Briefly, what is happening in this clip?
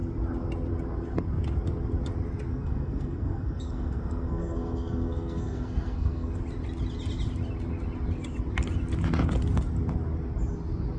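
A vehicle engine running steadily, a low rumble with a constant hum.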